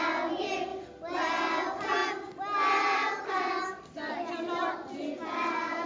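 A group of young children singing together, in phrases broken by short pauses about half a second in and about three and a half seconds in.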